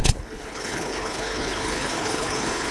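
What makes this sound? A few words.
machine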